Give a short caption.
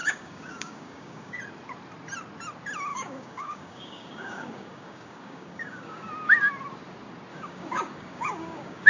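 Six-week-old Pomeranian puppies whimpering and yipping in short, high-pitched squeaks scattered throughout.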